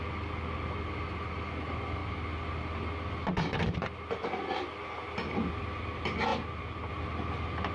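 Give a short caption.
Steady low hum with a faint whine.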